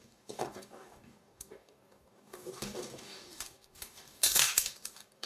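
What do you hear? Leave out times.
Hard 3D-printed plastic parts clicking and rustling as they are handled.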